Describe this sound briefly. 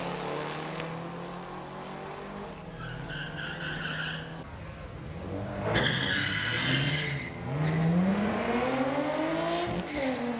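Drag-racing cars' engines running on the strip.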